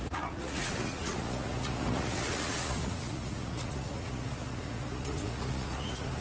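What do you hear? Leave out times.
Steady low drone of a party fishing boat's engine, with wind and the choppy sea washing over it now and then.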